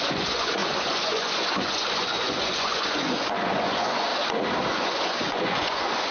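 Steady rushing noise of running water, at an even level throughout.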